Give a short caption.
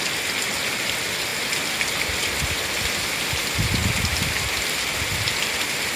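Heavy rain, a downpour, falling steadily on a paved road and grass.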